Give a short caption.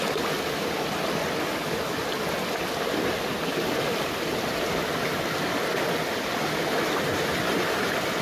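Steady rush of a shallow creek.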